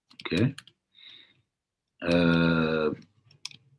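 A man's drawn-out hesitation sound, held on one pitch for about a second, is the loudest thing. Around it come a few sharp clicks from a computer's keys or trackpad as code is edited: one at the start and a small cluster near the end.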